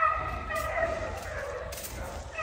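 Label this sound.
beagle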